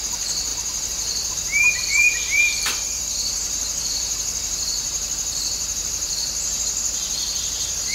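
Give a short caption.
Insects chirring steadily in a high, evenly pulsing rhythm, with a bird calling over it.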